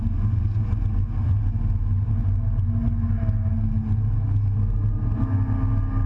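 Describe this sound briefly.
Race car engine heard from inside an open, stripped cockpit at speed, with heavy wind rumble.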